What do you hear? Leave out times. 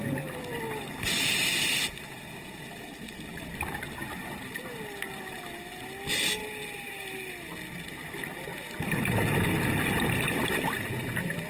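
Scuba diver breathing through a regulator underwater.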